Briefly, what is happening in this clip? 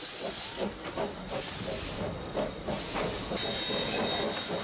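Steam locomotive passing close at low speed, hissing loudly as steam escapes in repeated surges.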